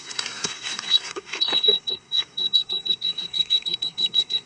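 Handheld metal-detecting pinpointer beeping in rapid short high pulses, about six a second, as its tip is held against a buried metal cable. The pulsing marks metal right at the probe tip: the wire in the cable, not a find. A few soft scrapes in the soil come before the beeping starts, about a second in.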